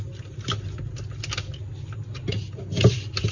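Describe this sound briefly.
Irregular light clicks and taps of hands and a small tool working on a 1/10-scale RC car's chassis and wiring, with a few sharper clicks, over a steady low hum.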